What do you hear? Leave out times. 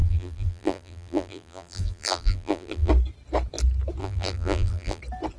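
Close-miked chewing of tiwul (cassava rice) with chili sambal and vegetables eaten by hand: a steady stream of small wet mouth clicks with some crunching, and a few longer noisy bursts between bites.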